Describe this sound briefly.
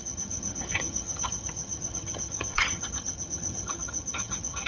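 Handling noise while the packed parts and remote are unboxed.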